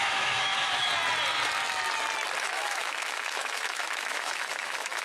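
Outdoor crowd applauding at the end of a dance performance, with many voices calling out over the first couple of seconds before the clapping takes over.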